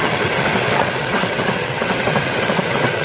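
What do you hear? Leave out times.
Freight train of open-top gondola wagons rolling past at close range, the steady rumble and clatter of its wheels on the rails.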